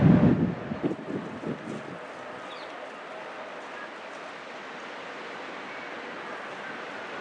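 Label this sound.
wind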